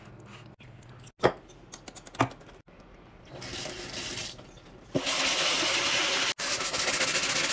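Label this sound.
water tap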